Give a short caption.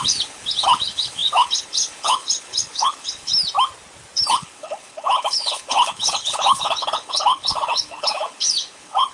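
White-breasted waterhen calling.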